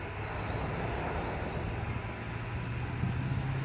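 Herzog rail train's power car, with an EMD 567 diesel prime mover, running as the train rolls slowly, its low drone rising a little in pitch in the second half, over the steady rumble and hiss of the train moving.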